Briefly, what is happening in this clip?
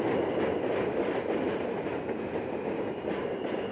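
An R160-series subway train passes close by on elevated steel track: a loud steady rumble of wheels on rail with rapid clicking of the rail joints.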